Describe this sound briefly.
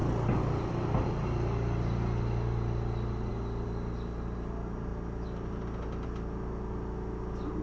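Tram arriving at the stop.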